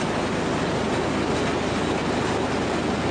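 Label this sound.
tractor engine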